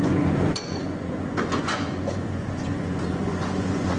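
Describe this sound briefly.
Semi-truck diesel engine idling, a steady low running sound.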